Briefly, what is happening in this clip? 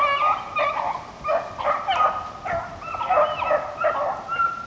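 A pack of beagles baying and yipping as they run a rabbit, several dogs' voices overlapping in short broken calls.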